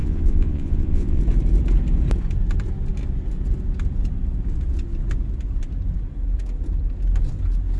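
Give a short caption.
Car driving slowly over a rough dirt track, heard from inside the cabin: a steady low rumble of engine and tyres, with scattered short clicks and rattles.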